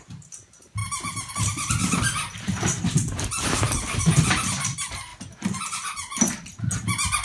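Small dog growling as it plays with a new toy, starting about half a second in, with long high-pitched squeals near the start and again near the end.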